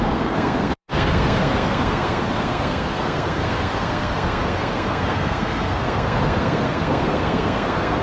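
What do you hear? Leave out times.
Low surf breaking offshore and washing up over the sand in a steady rush that swells and eases, with wind rumbling on the microphone.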